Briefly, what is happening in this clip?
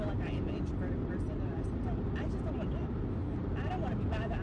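Loud, steady road and engine noise inside a moving car's cabin, with a woman's voice talking faintly over it.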